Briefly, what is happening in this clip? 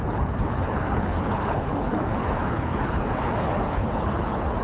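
Steady rushing noise of riding a bicycle through city streets: wind rumbling on a helmet-mounted camera's microphone, mixed with road traffic.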